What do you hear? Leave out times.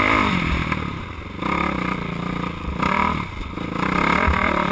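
KTM dirt bike engine revving up hard and backing off again and again, with short drops in revs between pulls. Knocks and clatter come from the rough track, heard through a helmet-mounted camera.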